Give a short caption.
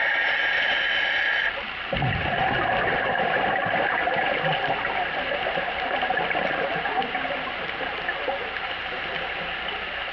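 Scuba diver breathing through a regulator, heard underwater.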